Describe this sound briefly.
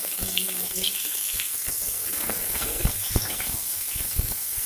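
Potato pieces frying in hot oil in a metal kadai: a steady hissing sizzle.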